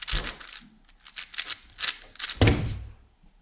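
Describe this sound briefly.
Plastic 4x4 speedcube being turned fast.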